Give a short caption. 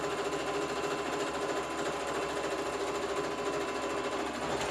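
Electric household sewing machine running steadily at speed, stitching a long seam through layered fabric.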